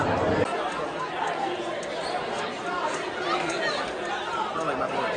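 Indistinct chatter of many people talking at once in a large hall. A man's voice ends in the first second, and the babble goes on steadily after it.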